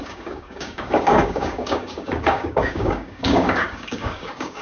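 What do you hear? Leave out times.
Two dogs moving about and nosing among scattered plastic play balls, with irregular light knocks and short noisy sniffs.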